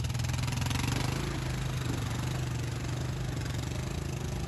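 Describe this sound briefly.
ATV engines running, their pitch rising and falling as the riders throttle through a shallow muddy creek, with water splashing around the tyres.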